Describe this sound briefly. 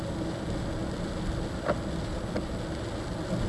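Car driving in rain, heard from inside the cabin: a steady low road and engine rumble.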